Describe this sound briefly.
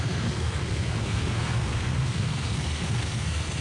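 Loaded coal hopper cars of a freight train rolling past: a steady low rumble of steel wheels on the rails, unbroken throughout.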